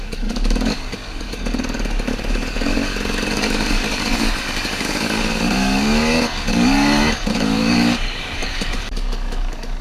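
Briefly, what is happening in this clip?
Dirt bike engine pulling through a muddy water crossing, with water splashing.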